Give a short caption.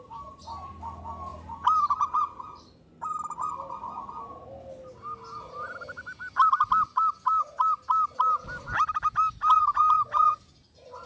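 Zebra dove (local perkutut) cooing: phrases of rapid, clipped notes repeated again and again with short pauses.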